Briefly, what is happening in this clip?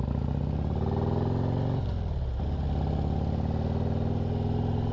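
Harley-Davidson Street Glide's V-twin engine accelerating through the gears.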